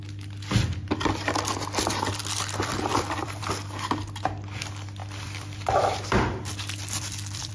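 Plastic packaging bags crinkling and rustling as they are handled and taken out of a cardboard box, with a sharp knock about six seconds in.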